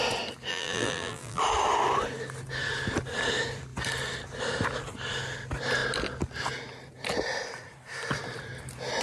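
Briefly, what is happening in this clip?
Heavy breathing of a hiker climbing a steep trail: quick, regular breaths.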